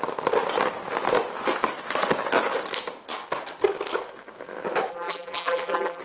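Rubber party balloons being handled and twisted at the knot to open them, with irregular crackling and rubbing squeaks.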